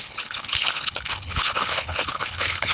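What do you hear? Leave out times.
Shiny metallic gift wrap crinkling and tearing as it is pulled open by hand: a dense run of small crackles with a few sharper clicks.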